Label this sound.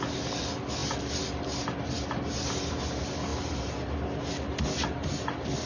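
paintbrush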